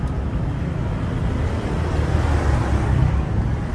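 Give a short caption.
Street traffic.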